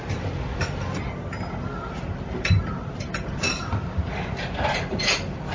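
Café clatter: china plates and cups clinking and knocking now and then as staff handle dishes behind the counter, some clinks ringing briefly, over a low steady hum.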